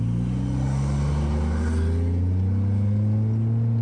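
Car engine accelerating, heard from inside the cabin: a steady engine note climbing slowly in pitch, then dropping suddenly right at the end as the transmission shifts up.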